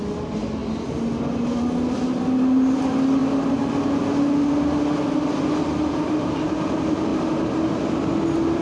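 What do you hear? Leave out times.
Kharkiv metro train accelerating away from a station, heard from inside the passenger car.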